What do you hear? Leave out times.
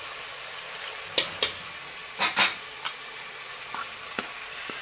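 A steel ladle stirring and scraping in a clay pot with scattered clicks and knocks, over oil sizzling steadily under onion-tomato masala.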